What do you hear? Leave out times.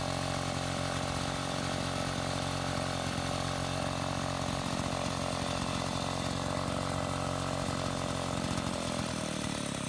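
STIHL 070 chainsaw, a large two-stroke, running steadily at idle.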